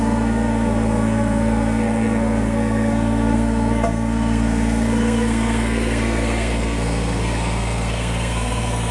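Kubota BX2380's three-cylinder diesel engine idling steadily, with a single click about halfway through.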